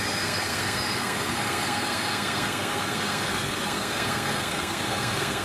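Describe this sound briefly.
LPKF Protomat S62 PCB milling machine drilling holes with a 0.6 mm drill: a steady machine noise.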